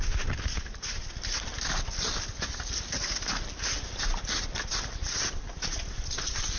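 Hiking boots stepping through a foot of snow at a steady walking pace, about two steps a second.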